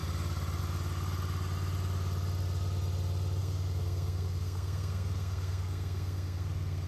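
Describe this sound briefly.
Honda VFR800X Crossrunner's V4 engine idling steadily through an Akrapovic aftermarket exhaust.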